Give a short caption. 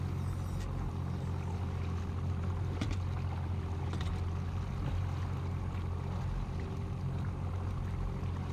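Boat engine running steadily at trolling speed, with water noise and a few faint clicks.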